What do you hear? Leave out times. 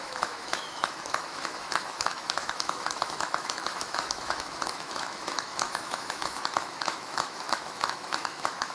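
Crowd applauding: a steady run of many hands clapping.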